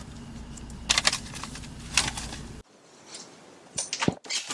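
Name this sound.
door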